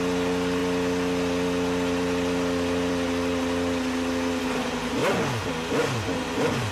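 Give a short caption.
IndyCar's Honda 2.2-litre twin-turbo V6 catching and rising to a steady idle.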